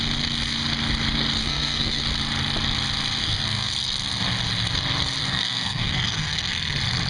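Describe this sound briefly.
Engines of several demolition derby cars running together, a steady low drone with the pitch shifting a little as the cars push and manoeuvre.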